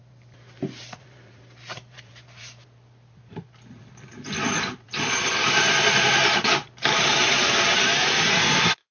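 Power drill spinning a tap to chase a threaded hole in the tailstock turret casting, running in spurts with two short pauses before stopping abruptly. Before it, a few faint scrapes and clicks of a sharpening stone on the bare machined metal.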